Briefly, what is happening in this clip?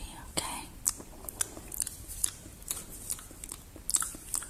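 Soft, close-miked ASMR trigger sounds: scattered small clicks and crackles.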